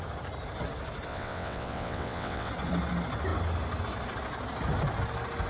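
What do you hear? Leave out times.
Autocar ACX garbage truck with a Labrie Automizer side-loading arm running at the curb while its automated arm handles a trash cart.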